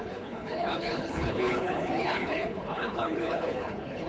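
Overlapping chatter of several people talking at once in a large, echoing room.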